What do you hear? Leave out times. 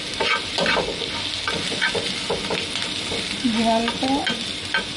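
A steel spatula scrapes and taps against a nonstick frying pan while egg, onion and dried red chillies fry in oil.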